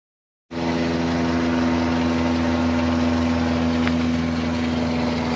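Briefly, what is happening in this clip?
An engine running steadily with a deep, even hum.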